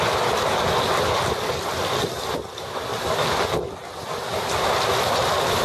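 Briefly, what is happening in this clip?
Thunderstorm wind and downpour.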